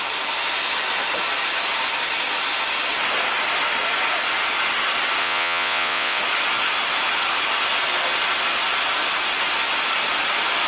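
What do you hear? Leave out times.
Steam locomotives hissing steam: a steady hiss that changes abruptly a few times.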